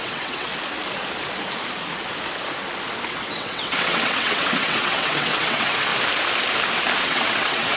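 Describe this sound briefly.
Small waterfalls spilling down a cliff face and splashing into a pool: a steady rush of falling water.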